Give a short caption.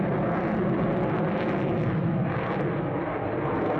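F-16 fighter jet's engine running at high power: a loud, continuous jet rush.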